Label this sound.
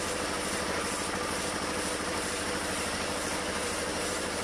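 diesel engine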